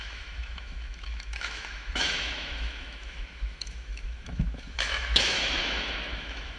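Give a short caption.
Sled hockey on ice: sled blades hissing over the ice and stick picks clicking and digging in.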